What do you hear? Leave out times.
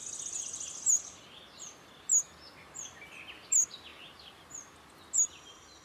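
Several birds singing and chirping together in the open air, over a faint steady background hiss.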